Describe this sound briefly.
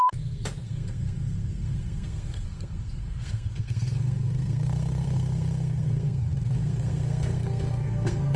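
Small motorbike engine running steadily under way, with road and wind noise.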